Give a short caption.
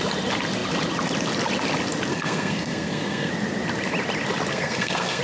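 American toads trilling at a pond.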